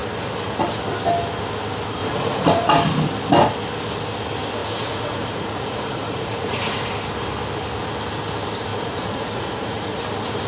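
A few sharp metallic knocks and clinks with a short ringing tail, the two loudest close together a little past two and a half seconds in, over a steady hum of room noise.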